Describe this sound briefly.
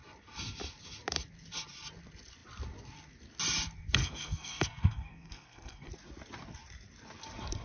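Handling sounds as a large stuffed fish is sewn shut with string and a skewer on a metal tray: scattered light clicks and taps.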